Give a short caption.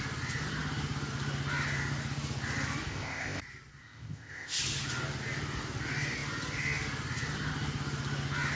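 Crows cawing over a steady low hum.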